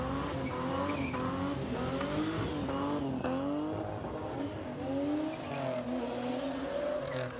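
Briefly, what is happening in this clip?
Cars drifting and spinning donuts on asphalt: engines revved hard with their pitch sweeping up and down in long arcs, and tyres squealing and skidding.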